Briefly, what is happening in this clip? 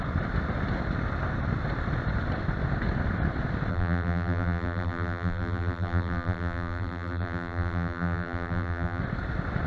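Wind rushing over the microphone of a camera mounted on a moving motorcycle, with the Yamaha Ténéré 250's single-cylinder engine running beneath it. The sound is a steady, dense rush.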